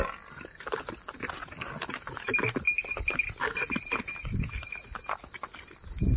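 Buffalo calves' hooves knocking and scraping on a stone slab as they step across it, irregular clip-clops over a steady drone of crickets. A louder low rushing noise comes in just before the end.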